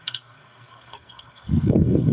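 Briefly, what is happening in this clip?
Raw fish pieces being mixed with seasonings by hand in a ceramic bowl.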